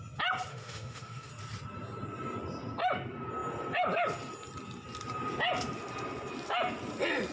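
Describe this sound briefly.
Black shepherd puppy barking in short, high yips, about ten of them at irregular intervals, some in quick pairs.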